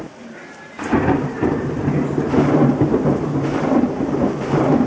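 Thunder: a brief loud burst, a short lull, then about a second in a sudden sharp crack opening a long, loud rumble.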